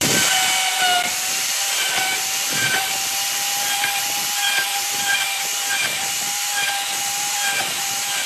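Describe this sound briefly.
An electric power tool's motor switched on and running steadily, a high whine over a hiss.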